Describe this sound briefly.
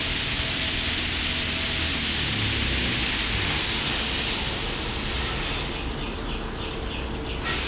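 Belanger Saber SL2 in-bay automatic car wash spraying water onto a car: a steady hiss of spray.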